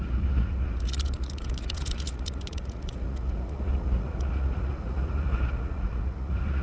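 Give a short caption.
Strong storm wind buffeting the microphone, a heavy, uneven rumble, over the steady wash of breaking surf, with scattered sharp ticks throughout.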